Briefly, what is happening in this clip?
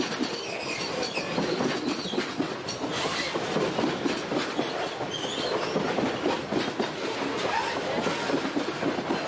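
Freight train hopper wagons rolling past close by: a steady loud rumble and clatter of steel wheels on the rail, with short high-pitched wheel squeals that come and go.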